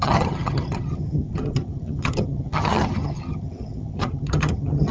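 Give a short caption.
Small clicks and rattles of .22 LR cartridges being handled and pressed into a Glock 44 magazine.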